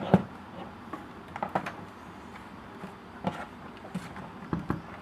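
Keys on a Gateway laptop's keyboard pressed by hand: a handful of irregular clicks and taps, the sharpest about a third of a second in.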